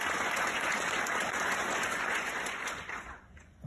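Audience applause, many hands clapping, dying away about three seconds in.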